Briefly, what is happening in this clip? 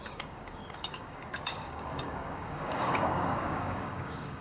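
Scattered light metallic clinks and taps as a vintage Homelite VI-955 chainsaw is handled and its guide bar and chain are taken off.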